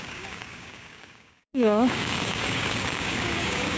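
Rain falling, a steady hiss that comes in abruptly about one and a half seconds in after a brief gap of silence. A person calls out a short 'yo' as it starts.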